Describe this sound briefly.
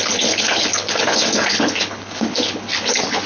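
Hands being washed at a kitchen sink: irregular splashing and dribbling of water.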